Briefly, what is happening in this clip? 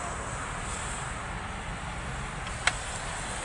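Mercedes M273 V8 engine running at a steady idle, a low rough rumble.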